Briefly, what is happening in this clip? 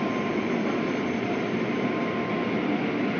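Automatic car wash tunnel running: spinning cloth brushes working over a car amid the spray and machinery, a steady rushing noise with a thin constant whine under it.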